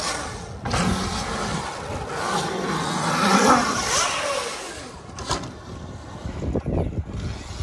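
Dirt bike riding around a concrete bowl, its motor climbing and dropping in pitch as it accelerates and backs off, loudest about three and a half seconds in, with abrupt jumps in the sound where the shots change.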